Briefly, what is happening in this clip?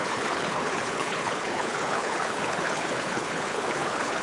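Steady rush of a canyon trout river's flowing water.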